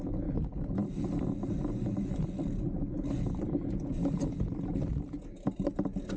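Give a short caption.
Mountain bike being ridden over slickrock: steady low wind noise on the microphone mixed with tyre noise and frequent small rattles and knocks from the bike.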